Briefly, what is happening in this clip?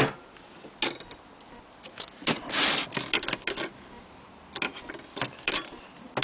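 Handling noises from a wooden HMV Model 103 cabinet gramophone: scattered sharp clicks, knocks and short rattles as its metal tone arm and the cabinet's small doors are moved by hand.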